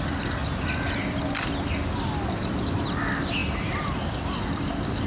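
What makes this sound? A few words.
wildlife ambience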